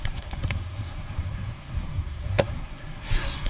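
Computer keyboard keys clicking softly as a few keys are typed, with one sharper key press a little before two and a half seconds in, over a low steady hum.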